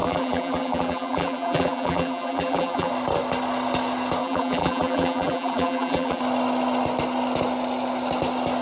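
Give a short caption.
Dash hot-air popcorn maker running.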